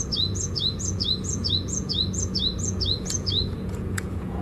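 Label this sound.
bird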